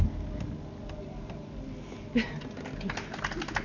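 The last low notes of an acoustic folk band's final chord ring out and stop a moment in. Near silence follows, with scattered faint clicks and small handling noises that come more often in the second half.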